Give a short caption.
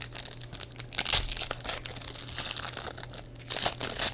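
Wrapper of a 2011-12 Rookie Anthology hockey card pack being torn open and crinkled by hand: a dense run of crackles and rips throughout.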